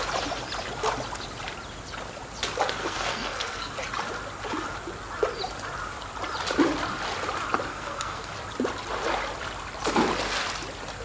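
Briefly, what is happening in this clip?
Polar bears swimming and splashing in a pool.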